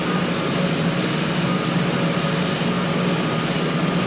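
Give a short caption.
Handheld electric sander running without a break as it sands a wooden stair tread. It makes a steady hum, with a faint whine that drifts a little in pitch as the sander is pushed across the board.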